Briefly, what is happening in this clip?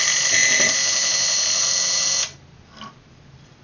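KATO KFS20 brushless electric driver installing tangless thread inserts.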